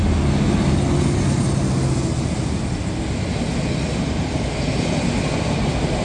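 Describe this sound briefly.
Diesel locomotive GM 956 sounding its horn.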